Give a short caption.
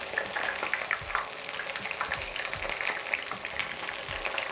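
Pieces of young jackfruit deep-frying in hot oil in a pan: a steady, dense sizzle of bubbling oil with many small crackles.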